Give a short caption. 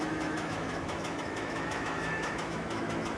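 Hanging barn mixing fans running with a steady hum and whir.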